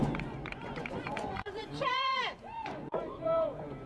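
Voices shouting across a soccer pitch, with one long, loud yell whose pitch rises and falls about two seconds in and a shorter shout near the end.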